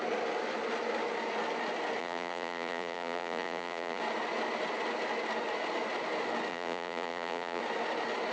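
The Breville Barista Express's built-in stainless steel conical burr grinder, switched on by a push of the portafilter, runs steadily with a constant whirring hum as it grinds coffee beans for a single shot. It starts a moment after a short click.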